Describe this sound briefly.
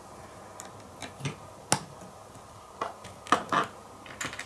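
Plastic K'nex rods and connectors being handled and snapped together.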